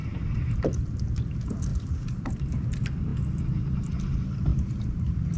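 Low steady rumble of a boat sitting on the water, with scattered light clicks and ticks from fishing tackle being handled.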